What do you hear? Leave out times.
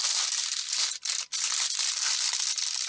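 Clear plastic bags crinkling and rustling as hands handle a bundle of small bagged diamond-painting drills.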